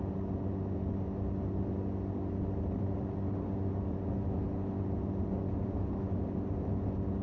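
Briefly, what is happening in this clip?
Benelli 502C's 500 cc parallel-twin engine through its stock exhaust, heard from the rider's seat as the bike pulls along.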